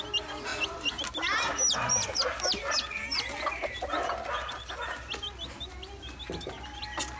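Chicks peeping in many short, high cheeps that slide down in pitch, with lower clucking among them in the middle.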